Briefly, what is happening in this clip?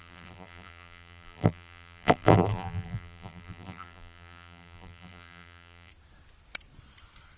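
Climbing gear clinking: carabiners and a quickdraw jangling against each other and the rock as protection is placed and clipped in a crack. Small metallic clicks throughout.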